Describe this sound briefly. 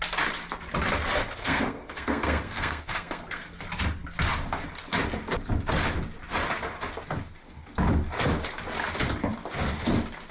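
Hand demolition of a wall: plasterboard being torn and broken away from timber lining boards.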